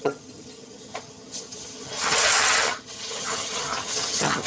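Thick sourdough starter being poured from a jar into a glass measuring cup, with a sharp click just after the start and a loud hiss lasting under a second about halfway through.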